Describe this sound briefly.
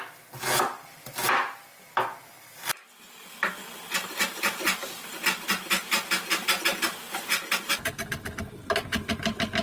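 Chef's knife chopping and mincing ginger on a wooden cutting board.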